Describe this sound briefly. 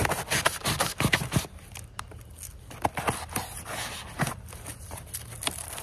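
Scraping and crunching of a small hand knife cutting through cardboard mulch and digging into soil to make a planting hole for onions.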